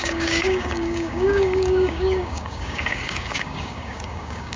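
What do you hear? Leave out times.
Small plastic zip-lock bag of coriander seeds being handled and opened: scattered soft crinkles and clicks.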